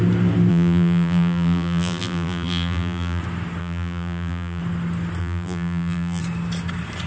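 A steady low motor hum that slowly fades and stops about six and a half seconds in, with a few faint light scrapes over it.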